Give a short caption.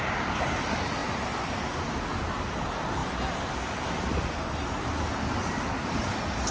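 City street traffic: a steady low rumble of passing motor vehicles, with faint voices of passers-by.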